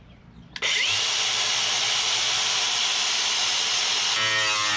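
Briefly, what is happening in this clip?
Two knocks.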